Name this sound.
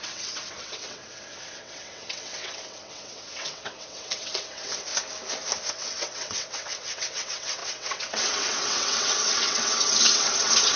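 shower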